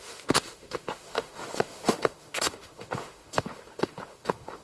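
Footsteps of a person walking on a paved sidewalk and street at a steady pace, about two steps a second.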